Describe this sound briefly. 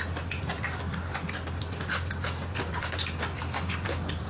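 A person eating: close chewing and small clicks, with a few louder short bursts, over a steady low hum.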